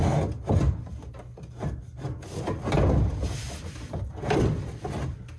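Plastic air-conditioning evaporator housing being shifted and pressed against the car's firewall: irregular rubbing and scraping, with two louder knocks about two and a half seconds in and a second and a half later.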